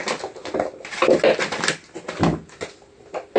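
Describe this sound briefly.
Kittens play-fighting: irregular bursts of scuffling and scrabbling as paws and bodies scramble on a hard windowsill and a mat, with short quiet gaps between bouts.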